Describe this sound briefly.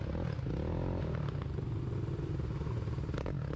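Steady, loud road and engine noise of a moving vehicle, deep and continuous.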